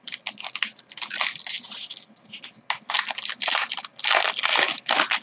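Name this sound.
foil wrapper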